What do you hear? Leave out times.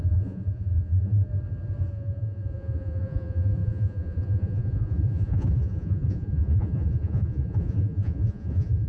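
Electric tram running on street track: a steady low rumble of wheels on rail under the whine of the traction motors. The whine rises a little, holds.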